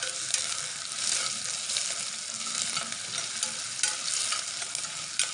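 Sliced onions and green chillies sizzling in oil in a stainless steel pressure cooker, frying until they soften. A metal spoon stirs them, scraping and clicking against the steel pot.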